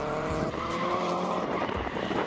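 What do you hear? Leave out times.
Drift cars sliding with tires squealing and engines revving up and down.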